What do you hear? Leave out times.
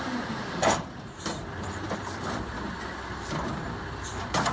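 Diesel engine of an old Peterbilt 310 front-loader garbage truck running steadily.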